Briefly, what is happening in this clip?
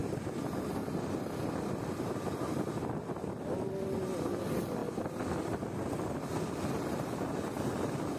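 KTM motorcycle on the move, its engine running under a steady rush of wind on the microphone.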